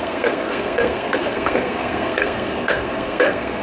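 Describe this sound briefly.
A spoon scraping and knocking against the inside of a metal pressure cooker as cooked dal is scooped out into a steel bowl: a run of light clinks.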